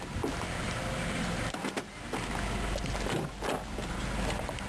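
Ford Focus car doors being handled and opened: several sharp clicks and knocks from the latches and handles, the loudest pair about three and a half seconds in, over a low steady rumble.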